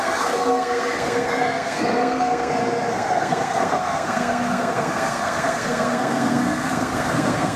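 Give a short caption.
LNER A4 Pacific steam locomotive rolling slowly past at close range, with a steady hiss of steam from its cylinder drain cocks and wind buffeting the microphone.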